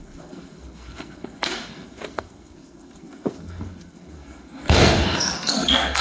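Table tennis ball clicking sharply off paddles and table during a rally. About four and a half seconds in, a much louder, noisier sound lasting nearly two seconds comes as the rally ends.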